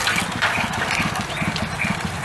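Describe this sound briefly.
Thoroughbred racehorse galloping on a dirt track.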